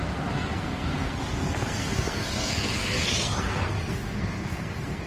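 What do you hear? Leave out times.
Street traffic heard at a distance: a steady low rumble from vehicles.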